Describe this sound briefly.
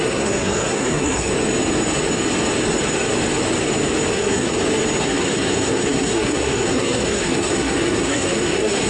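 Stretch film winding machine running steadily.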